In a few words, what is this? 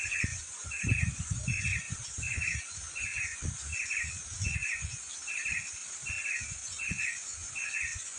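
chirping call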